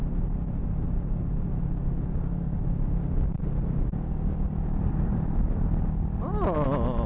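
Motorcycle engine running at a steady cruise, with wind and road rumble heard through a helmet-mounted camera. About halfway through, the engine note shifts slightly.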